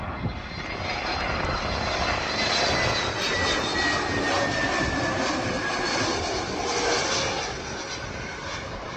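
Twin turbofan engines of an Iberia Airbus A320-family airliner passing low overhead on final approach to land, gear down: a steady jet rumble with a whine that falls in pitch as it goes by, loudest around the middle and easing off near the end.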